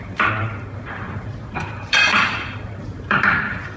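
A knife striking a wooden cutting board as meat is sliced: a few sharp knocks with a brief ring. The later knocks come in quick pairs.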